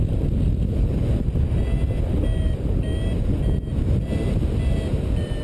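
Wind buffeting the microphone in flight under a paraglider, with a variometer beeping in short, repeated high tones from about a second in, signalling that the glider is climbing.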